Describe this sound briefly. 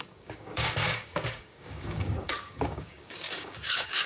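Paper and a paper trimmer being handled: a few light clicks and taps with soft paper rustling.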